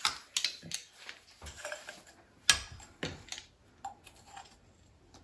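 A spoon stirring dry flour and spices in a glass mixing bowl: irregular light clicks and scrapes against the glass, with a sharper knock about two and a half seconds in, then fainter scattered ticks.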